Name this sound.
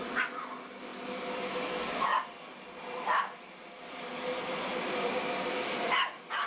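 dog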